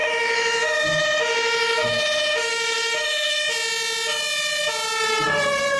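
Fire engine's two-tone siren, alternating steadily between a lower and a higher note about every half second. The siren drops in pitch from about four and a half seconds in as the engine passes close by.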